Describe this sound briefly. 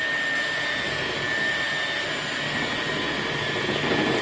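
Black+Decker electric hand mixer running steadily, its beaters whirling through cake batter, with a steady high motor whine.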